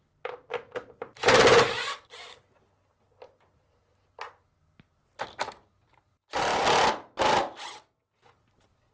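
Milwaukee Fuel cordless driver backing out the screws on the dryer motor's mounting clamps. It gives a short loud burst about one and a half seconds in, then another in two quick pulses about seven seconds in, with small clicks and handling knocks in between.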